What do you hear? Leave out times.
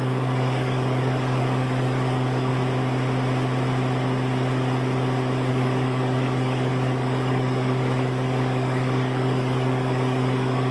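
Cabin drone of a Cessna Conquest twin turboprop in cruise.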